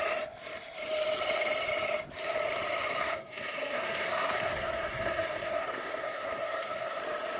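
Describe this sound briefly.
Wood lathe turning a wooden vase blank while a hand-held turning tool cuts into it, a scraping hiss of shavings over a steady hum. The cutting stops and starts as the tool is lifted.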